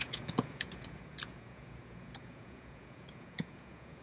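Typing on a computer keyboard: a quick run of keystrokes in the first second and a half, then a few scattered single key presses.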